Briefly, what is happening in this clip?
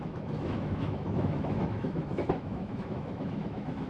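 Train running at speed along the line.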